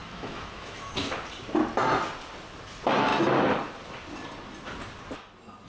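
A few short knocks and rustles from food and dishes being handled on a kitchen counter, the longest and loudest about three seconds in.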